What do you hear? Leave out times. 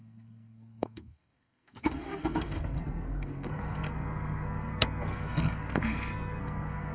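Chevrolet car being started with the key: a few clicks and a short steady hum as the ignition is switched on.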